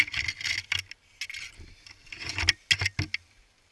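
Rustling and scuffing as boots and body move through dry leaves and brush, mixed with sharp clicks and jangles of metal rope gear such as carabiners and a descender. The noise comes in bursts, loudest in the first second and again near the three-second mark.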